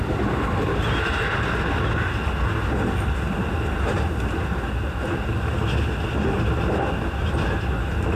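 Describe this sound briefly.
E233 series 0 electric train running along the line, heard from inside the car: a steady low rumble of wheels on rail. Occasional clicks from rail joints come through it.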